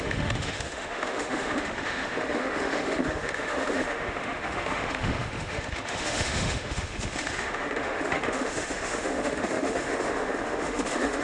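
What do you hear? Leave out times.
Riding noise from an e-mountain bike on a trail: steady rushing air on the microphone with irregular low rumbles, plus knocks and rattle from the bike over the rough ground.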